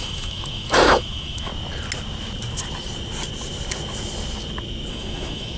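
Steady high chirring of a cricket chorus, with a brief rustle about half a second in and a single sharp click a second later.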